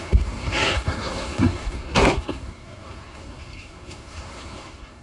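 Handling noise near a Honeywell zone valve: a soft knock, then two brief rustles as hands and the phone move in close to the valve head, fading to a faint low background.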